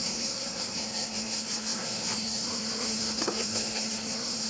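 Cicada chorus: a dense, high-pitched buzz with a fast pulse, over a steady low hum.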